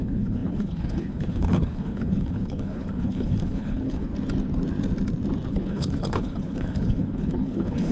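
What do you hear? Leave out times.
Mountain bike being ridden along an off-road race trail: a continuous low rumble from the tyres and bike, with frequent short clicks and rattles from the chain and frame.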